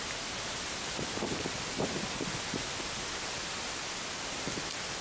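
A steady, even static-like hiss, with a few faint light knocks about one and a half seconds in.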